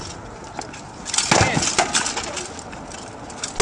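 Rattan swords striking wooden shields and armour in SCA heavy combat: a few sharp wooden cracks, a quick cluster about a third of the way in, another just after, and a single loud crack near the end.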